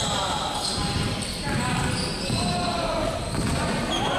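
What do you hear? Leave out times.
Basketball game on a hardwood court: a ball bouncing repeatedly on the floor, sneakers squeaking, and players' voices calling out, all echoing in a large hall.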